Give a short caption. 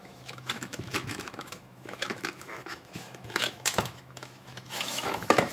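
Cardboard packaging being handled: a white paper sleeve slid off a rigid black cardboard box.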